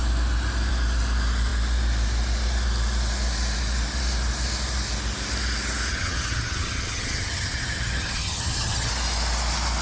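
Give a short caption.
DOFF superheated-steam cleaner at work on stonework: steam hissing from the lance over the steady low hum of the machine's engine.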